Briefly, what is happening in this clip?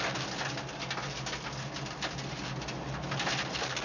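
Peugeot 205 1.9 rally car heard from inside the cabin: the engine runs at a steady note under a dense, irregular patter against the bodywork.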